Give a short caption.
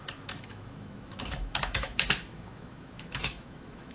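Computer keyboard typing and mouse clicks.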